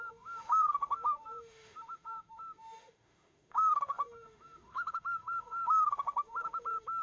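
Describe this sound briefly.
Zebra dove (perkutut) singing.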